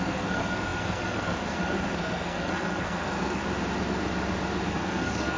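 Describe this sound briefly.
Heuliez GX 137 city bus standing with its engine idling steadily, a constant whine running over the low idle.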